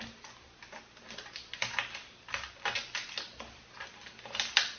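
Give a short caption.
Irregular light clicks, taps and crinkling as hands work at the taped-on sheet-metal shield on the back of an LCD monitor panel.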